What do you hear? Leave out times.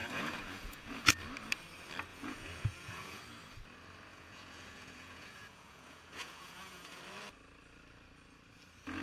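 Dirt bike engine revving hard under acceleration, its pitch climbing in several runs and dropping back between them.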